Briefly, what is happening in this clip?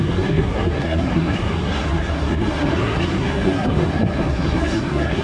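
A passenger train running, with steady rumble and wheel noise.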